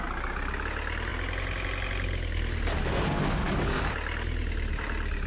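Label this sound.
siren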